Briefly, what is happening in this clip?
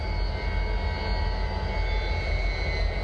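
Freight train of diesel locomotives and hopper cars running.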